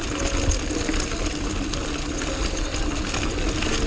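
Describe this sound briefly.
Mountain bike riding over a rough dirt trail: a steady low rumble of wind on the camera microphone, with frequent sharp clicks and knocks as the bike rattles over roots and rocks.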